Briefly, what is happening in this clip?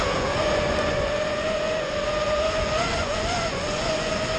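FPV quadcopter's brushless motors and propellers whining in flight, heard from the onboard camera.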